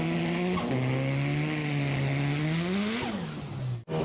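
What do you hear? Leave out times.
Drag cars launching and accelerating hard down the strip: high-revving engines climbing in pitch and dropping back at each gear change, with tire squeal. In the last part two engines run together, their pitches crossing.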